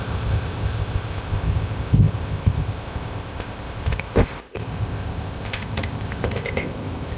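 Outdoor ambience: a steady high-pitched insect drone over a low rumble of wind, with a few faint soft knocks. The sound cuts out for a moment just after the middle.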